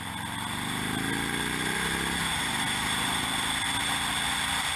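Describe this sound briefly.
2008 Harley-Davidson Nightster 1200's air-cooled V-twin running through a Vance & Hines Blackout 2-into-1 exhaust while riding. The revs climb and drop off sharply several times.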